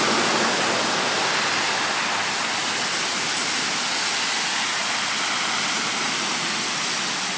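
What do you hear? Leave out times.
Box trucks driving through a flooded road, their tyres throwing up a steady rush of water spray over a low engine hum.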